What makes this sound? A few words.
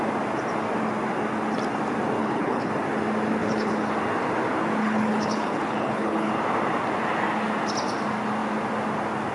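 engine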